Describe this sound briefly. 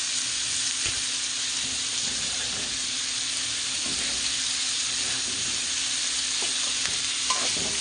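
Diced carrots and onions sizzling in a wok, with a plastic spatula scraping the pan and tossing them.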